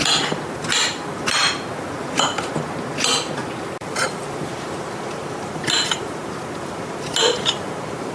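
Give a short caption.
Kitchen knife chopping strawberries on a glass plate, the blade clicking against the glass.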